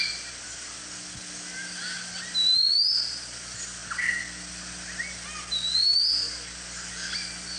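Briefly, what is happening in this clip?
An elephant calling.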